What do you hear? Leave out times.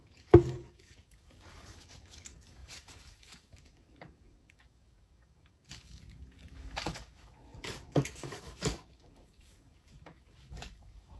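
Handling noises at a table.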